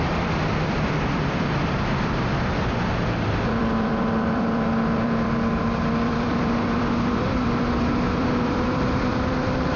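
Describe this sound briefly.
Formula Vee race car's 1200cc Volkswagen air-cooled flat-four engine heard from on board under load, its note climbing slowly through long pulls.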